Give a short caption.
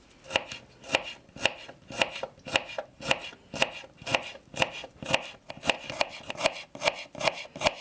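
A small knife working through garlic.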